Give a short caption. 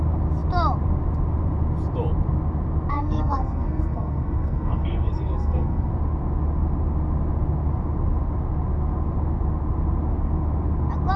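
Steady road and engine noise inside the cabin of a car driving on a highway, a constant low rumble and hum, with a few brief snatches of voices over it.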